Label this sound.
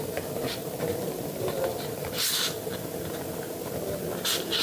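pen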